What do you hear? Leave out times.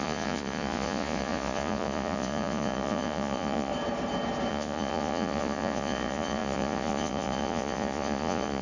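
Diesel passenger train passing close by.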